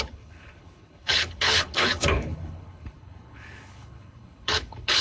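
A run of short rasping, scraping strokes: a cluster about a second in, then a steady series of about three a second near the end.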